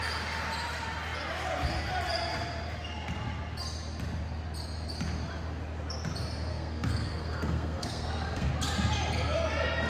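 Indoor basketball game sounds: a ball bouncing on the hardwood court, short high squeaks of sneakers and players' voices in the gym, over a steady low hum.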